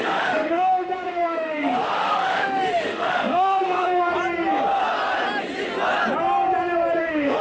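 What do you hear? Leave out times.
A large crowd of protesters shouting slogans together.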